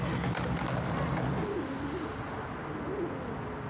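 Pigeons cooing softly over quiet city ambience. A low engine hum dies away in the first second or two.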